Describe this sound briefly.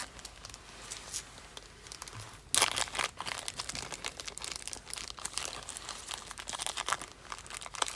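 Crinkly wrapping being handled close by: a few light clicks.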